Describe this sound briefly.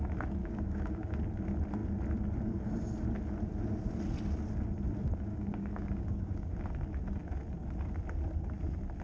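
Wide fat-bike tyres rolling over asphalt, a steady low rumble with a hum underneath.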